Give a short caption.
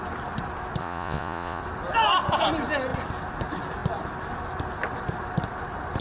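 Footballs being kicked back and forth in a close passing drill: irregular, sharp thuds of boots striking the ball.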